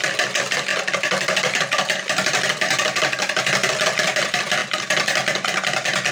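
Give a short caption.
Metal wire balloon whisk beating raw egg whites in a plastic bowl, a fast, even run of wet clicking strokes as the whites are whipped to a froth.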